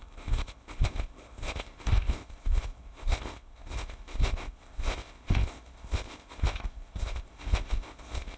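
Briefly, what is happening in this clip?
Muffled handling noise from a covered microphone.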